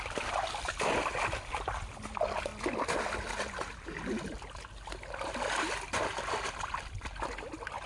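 Irregular splashing and sloshing in shallow muddy water as woven bamboo plunge baskets are pushed down into the mud and hands grope inside them for fish.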